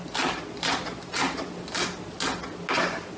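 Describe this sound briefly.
Kitchen knife slicing bok choy on a wooden cutting board.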